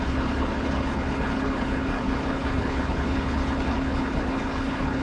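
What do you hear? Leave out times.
A truck engine running steadily throughout.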